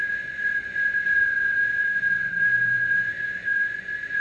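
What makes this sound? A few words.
whistle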